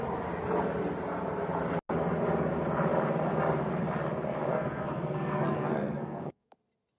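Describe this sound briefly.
Low-flying military helicopter passing overhead, its rotor blades beating rapidly under a steady engine noise.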